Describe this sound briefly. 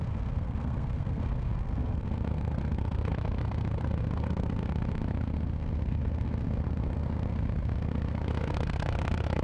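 2019 Harley-Davidson Breakout's Milwaukee-Eight V-twin, fitted with an S&S 475 cam, running steadily through Vance & Hines pipes with quiet baffles.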